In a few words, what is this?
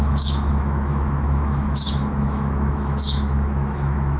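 robin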